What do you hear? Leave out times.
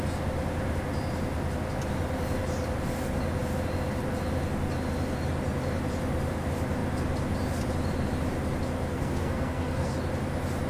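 Scania truck cruising at a steady speed, heard from inside the cab: an even engine drone with a constant hum, over road and tyre noise.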